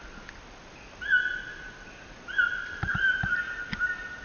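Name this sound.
whistle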